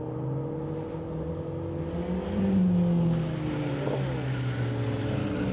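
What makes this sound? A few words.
race car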